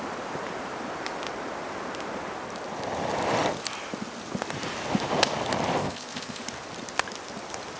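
Steady wind hiss, then close handling noise: two louder rustling swells of about a second each and scattered sharp clicks and snaps.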